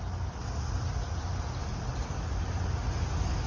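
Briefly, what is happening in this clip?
Freight cars rolling past, a steady low rumble of wheels on rail that grows louder.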